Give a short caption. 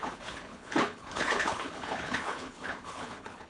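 Rustling and rubbing of a fabric bag and the folded parts of a collapsible camping toilet being packed away by hand.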